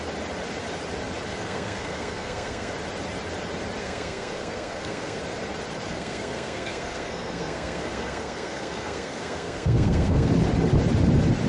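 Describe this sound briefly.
Heavy tropical rain pouring steadily.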